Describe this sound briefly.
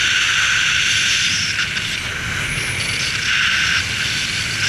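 Small aircraft's motor and propeller whining steadily over wind rush, the whine swelling and easing a few times as the throttle changes during a descent.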